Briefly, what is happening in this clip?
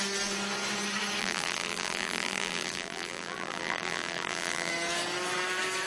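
Rotax 125 cc two-stroke kart engines running at race speed as karts pass.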